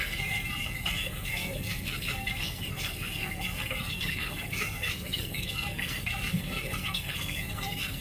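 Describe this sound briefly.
Harbour water lapping and splashing close by, with a fine steady crackle over a constant low rumble.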